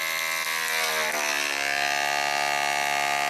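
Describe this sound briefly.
Kitchenboss G210 vacuum sealer's pump running with a steady electric hum.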